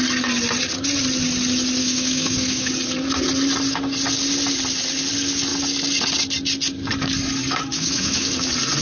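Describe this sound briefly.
Wood being sanded for a bird box.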